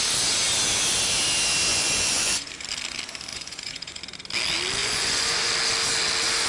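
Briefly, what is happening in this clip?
Porter-Cable electric angle grinder with a thin 90-thousandths wheel grinding in the root gap between two tacked steel pipe sections, opening the gap up to 90 thou for the root pass.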